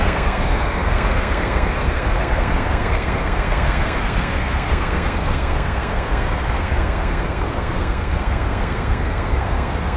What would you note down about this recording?
Walking along the river side, Walking from upstream to downstream direction, Binaural recording, Zoom H6+ Soundman OKM II